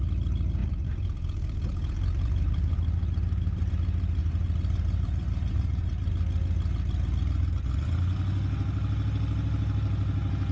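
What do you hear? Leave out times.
A 1973 Ford 750 truck's V8 gas engine idling steadily.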